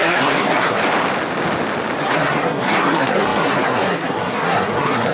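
Wind rushing over the microphone of a camera mounted on the outside of a moving car, rising and falling in gusts, over the car's road noise.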